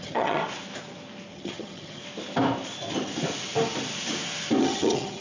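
Kitchen handling noise while a cutting board is cleaned: sharp knocks about two and four and a half seconds in, with a hiss between them.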